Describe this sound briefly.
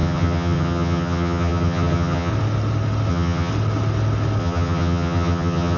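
Car engine and tyre noise heard inside the cabin while cruising on a wet road.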